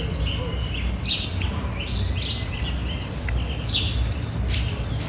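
Birds chirping in scattered short calls, over a faint steady low background hum.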